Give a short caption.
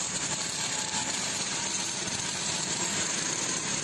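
Electric arc welding on a steel girder plate: the welding arc runs without a break, a steady hiss.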